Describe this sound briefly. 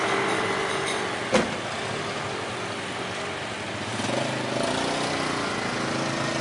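Street traffic: vehicles passing one after another, swelling and fading.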